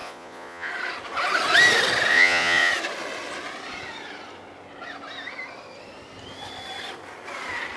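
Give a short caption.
Traxxas Stampede 4x4 VXL radio-controlled monster truck's brushless electric motor whining, its pitch rising and falling as it speeds up and slows down, with a hiss from the drivetrain and tyres. It swells and fades in about four loud passes as the truck drives toward and away from the listener.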